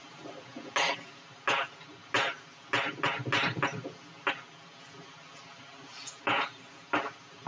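Chalk knocking and scraping on a blackboard as an equation is written: a string of short, sharp taps, bunched in the first half and again near the end.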